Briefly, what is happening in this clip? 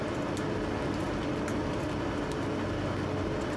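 Steady hum of workshop equipment with a low drone and a thin high tone, and a few light clicks of a metal eyeglass frame and lens being handled.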